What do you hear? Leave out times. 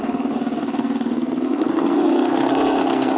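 Drag race car's engine idling and revving repeatedly while being prepared for a run.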